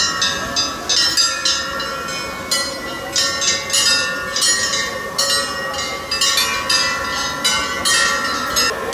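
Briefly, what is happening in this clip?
Metal bells struck over and over at an uneven pace, their ringing tones overlapping into a continuous clangor.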